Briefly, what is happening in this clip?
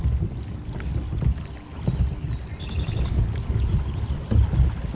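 Gusty low wind rumble on the microphone, with water and hull sounds from a fishing kayak moving across a pond.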